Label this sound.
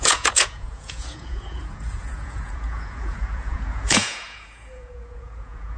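air gun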